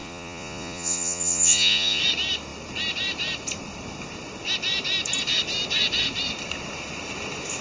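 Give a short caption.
Small forest birds calling.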